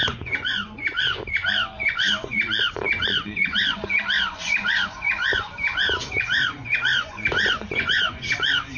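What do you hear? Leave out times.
Cockatiel "laughing".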